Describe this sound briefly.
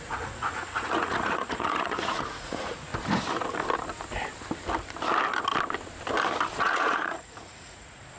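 Sharp pops of paintball markers firing, mixed with rustling and scraping of a player's gear as he moves over grass.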